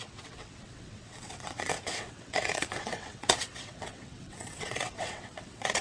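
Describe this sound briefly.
Scissors quietly snipping through cardstock, cutting up the score lines to make flaps, in several short runs of snips.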